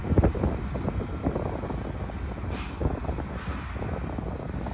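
BNSF freight train rolling past: a steady low rumble with dense, irregular clatter of wheels on the rails, and wind on the microphone. A short hiss comes about three seconds in.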